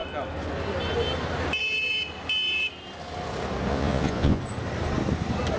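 A high-pitched vehicle horn tooting in short beeps: one at the start, then two louder toots back to back about one and a half seconds in, over background voices and street noise.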